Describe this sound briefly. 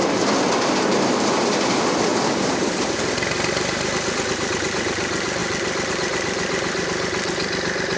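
Tractor engine and a Zmaj 214 trailed corn picker running steadily.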